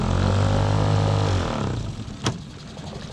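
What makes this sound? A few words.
outboard motor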